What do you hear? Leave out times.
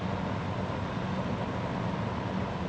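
1983 Carrier Compact 5-ton central air conditioner condensing unit running steadily: a constant low compressor hum under the air rush of the top-discharge condenser fan.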